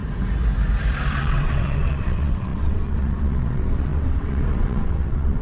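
A car driving on a city street, heard from inside the cabin: a steady low road and engine rumble, with a short swell of higher noise about a second in.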